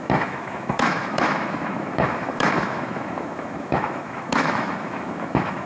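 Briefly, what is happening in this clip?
Aerial fireworks display.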